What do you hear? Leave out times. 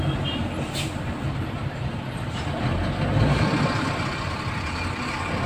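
Road traffic heard from inside a vehicle crawling in a traffic jam: a steady low engine drone.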